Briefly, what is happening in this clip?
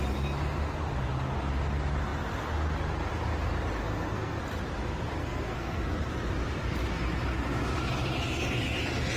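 Farm tractors and cars driving past one after another, diesel tractor engines running under a steady traffic rumble.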